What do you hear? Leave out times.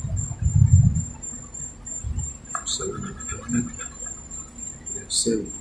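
A coin scraping the latex coating off a paper scratch-off lottery ticket on a table, in bursts of rapid rubbing strokes with short pauses.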